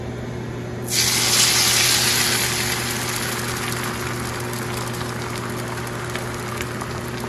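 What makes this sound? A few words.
frying eggs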